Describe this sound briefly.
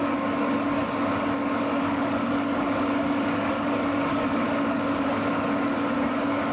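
Pulling tractor's engine running flat out at a steady, unchanging pitch, loud and continuous with no let-up.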